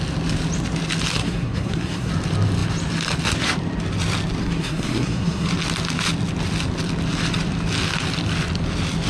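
Black plastic wrapping crinkling in several short bursts as a bundle of wrapped plastic nursery pots is lifted and handled, loudest about three seconds in. A steady low hum runs underneath.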